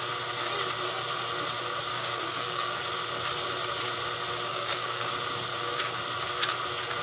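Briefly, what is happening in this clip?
A steady electrical hum made of many constant tones.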